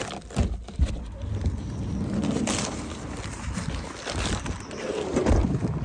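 Rustling of a paper takeaway bag and handling noise as someone steps out of a van and walks on tarmac, with a few dull thumps, the loudest about five and a half seconds in.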